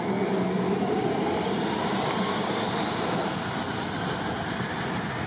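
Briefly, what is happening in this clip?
Jet airliner engines running loudly.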